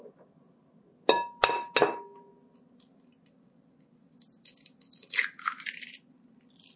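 Egg tapped three times against the rim of a glass mixing bowl, each tap a sharp clink with a short ring of the glass. A few seconds later the shell crackles as it is pulled apart and the egg drops in, with more shell crackling near the end.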